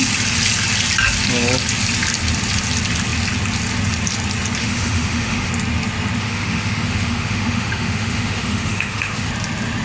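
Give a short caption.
Dried mint sizzling steadily in hot oil in a small stainless frying pan, stirred with a wooden spoon: the mint-oil topping for tripe soup being made.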